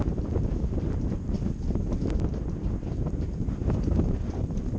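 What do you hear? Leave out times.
Horse's hooves clip-clopping on a wet stony track, heard as a string of small knocks over a steady low rumble of wind on the microphone.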